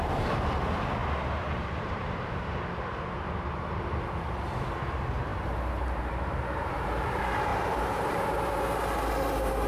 太平市民活動中心, Linkou Dist., New Taipei City - Traffic sound
highway, Traffic sound
Zoom H2n MS+XY